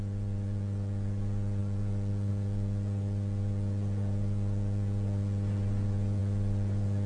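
Steady electrical mains hum from a public-address sound system: a low buzz with a ladder of evenly spaced overtones, strongest at the bottom.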